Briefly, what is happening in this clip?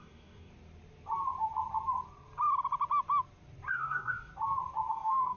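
Zebra dove (perkutut) singing: many short phrases of quick, pulsing cooing notes, with brief pauses between them.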